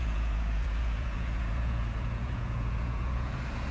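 Motor traffic passing close by on the road: a steady, loud low engine rumble with road noise, easing slightly near the end.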